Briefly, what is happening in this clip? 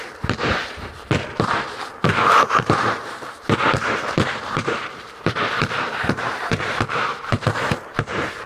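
Basketballs bouncing on a bare concrete floor and banging off the rim, backboard and steel walls: a long run of sharp, irregular bangs, each ringing out in the echo of a large, empty metal-sided barn.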